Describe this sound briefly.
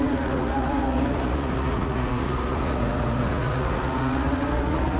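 Pre-evo Rotax Max kart engine, a 125 cc two-stroke single, running unrestricted at racing pace, heard close from the driver's seat.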